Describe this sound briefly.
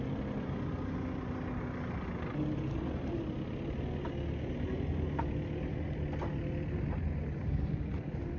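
A couple of sharp knocks.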